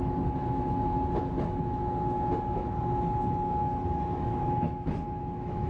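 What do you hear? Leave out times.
Tokyu Setagaya Line tram (a 300 series car) running along its track, heard from inside the car: a steady rumble of wheels on rail with the traction motors' whine.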